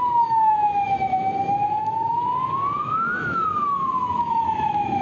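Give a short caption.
Steady background rumble.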